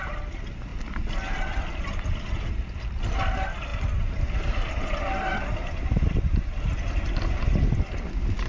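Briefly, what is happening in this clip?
Mountain bike riding down a dirt trail: heavy wind rumble on the camera microphone and tyre noise over the ground.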